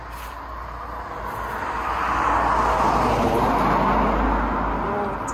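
A car driving past on the street: tyre and engine noise swelling to a peak about two and a half to three and a half seconds in, then fading away.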